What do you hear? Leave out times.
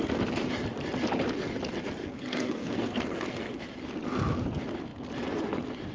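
A mountain bike rolling fast down a dusty dirt trail: steady tyre noise on loose dirt, with the bike rattling and knocking over bumps several times.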